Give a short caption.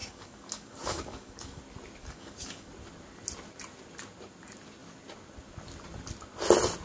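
Close-up eating sounds: fingers mixing wet, water-soaked rice and small clicks of chewing.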